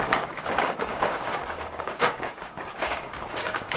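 Brown paper carrier bag crinkling and rustling in irregular bursts as clothes are pulled out of it, with a louder crackle near the end.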